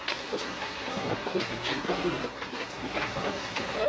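Wind rushing over a handheld action camera's microphone, with irregular knocks and clicks as the camera is handled and turned, over a low steady hum.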